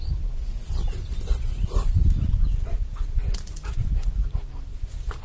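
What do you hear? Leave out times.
Rottweiler at play with a rope toy, making dog sounds over a steady low rumble, with scattered short scuffs and clicks.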